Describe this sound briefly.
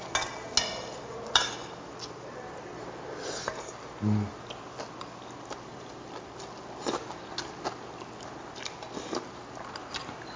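A person chewing spoonfuls of pufferfish soup with vegetables and bean sprouts, with scattered light clicks of a metal spoon against a stainless steel bowl.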